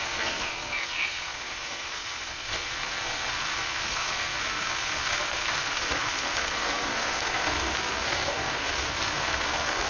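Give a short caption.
Outdoor ambience: a steady rushing hiss.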